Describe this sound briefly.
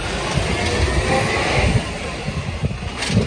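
Side-loading garbage truck's diesel engine running while its automated arm grips a wheelie bin, lifts it and tips it into the hopper.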